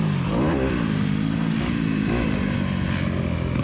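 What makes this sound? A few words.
dirt bike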